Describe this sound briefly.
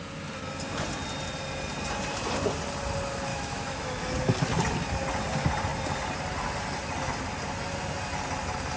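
JCB 3DX backhoe loader's diesel engine running steadily at work.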